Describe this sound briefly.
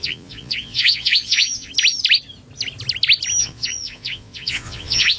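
Bar-winged prinia (ciblek) singing at full pace.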